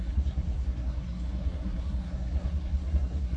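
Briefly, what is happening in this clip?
Aquarium aeration and filter running: a steady low hum and rumble with the water bubbling, and a couple of faint clicks.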